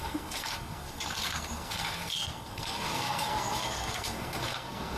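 Outdoor ambience: a steady low rumble, typical of distant city traffic, with scattered light clicks and crunches, and faint high chirps now and then.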